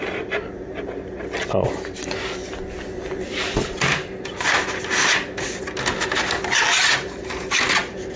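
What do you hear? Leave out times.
Thin plastic turbine scoop and end-plate pieces being handled and fitted together by hand.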